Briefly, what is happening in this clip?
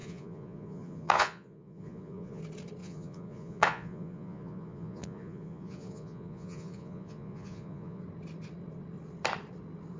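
Oreo biscuits being twisted apart by hand, with a few sharp clicks as the cookie halves drop into a plastic bowl, over a steady low hum.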